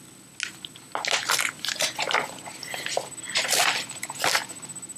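Irregular clicks and crunches of a fired EpiPen auto-injector being pressed down hard into a paper notebook, its needle forced into the pages until it bends.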